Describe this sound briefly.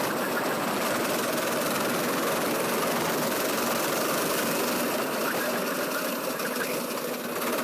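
Kart engine running hard at racing speed, heard on board, easing off briefly a few times.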